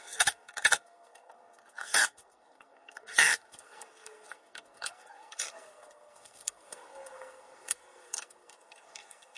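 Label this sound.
router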